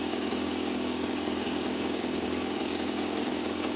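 Toyota 4K inline-four engine, fitted with a Weber 32/36 DGV twin-choke carburettor, running steadily at an even idle. It cuts off right at the end.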